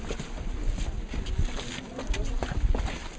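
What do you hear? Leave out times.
Several people in a group talking at once, with a low rumble of wind on the microphone.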